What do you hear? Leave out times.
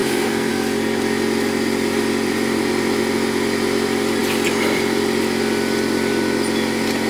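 A few short blasts of compressed air hissing.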